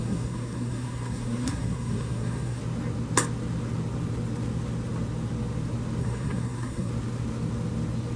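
A steady low hum of background room noise, with tarot cards being handled and laid down on a velvet cloth: a faint click near two seconds in and one sharper click about three and a half seconds in.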